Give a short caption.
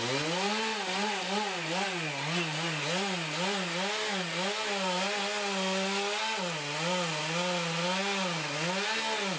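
Two-stroke chainsaw idling with a few short blips of the throttle.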